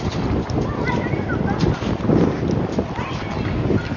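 Footsteps on the planks of a wooden boardwalk, a run of hollow knocks at walking pace.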